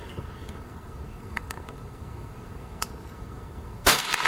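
Unsuppressed Savage .22 rimfire rifle firing a single supersonic round about four seconds in: one sharp, loud gunshot that trails off over about a second. A few faint clicks come before it.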